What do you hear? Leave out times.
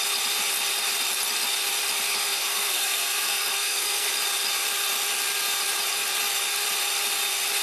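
Electric hand mixer running at a steady speed with a constant motor whine, its twin beaters whisking instant coffee, sugar and hot water in a glass bowl to whip it into dalgona foam.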